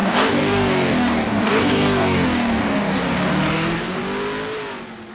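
Car engine revving in several quick climbs and drops of pitch, then settling into a slower rise and fall before fading out near the end.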